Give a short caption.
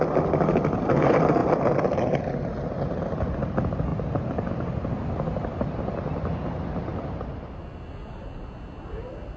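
City street noise.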